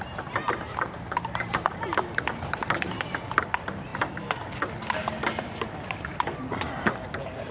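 Table tennis rally: a celluloid ball clicking off paddles and the table in quick irregular strikes, mixed with more clicks from play at neighbouring tables.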